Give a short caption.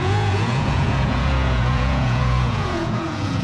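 Coyote Stock drag-racing Mustang with a Ford 5.0 Coyote V8 doing a burnout at the starting line.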